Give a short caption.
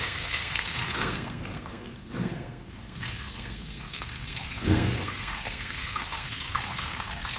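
Tap water running steadily into a steel sink as cut fish pieces are rinsed under the stream.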